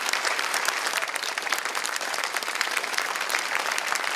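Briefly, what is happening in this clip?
An audience applauding steadily, many hands clapping together, as an award is presented on stage.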